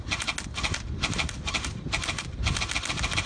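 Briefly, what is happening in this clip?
Academy GSG522 electric airsoft gun firing BBs.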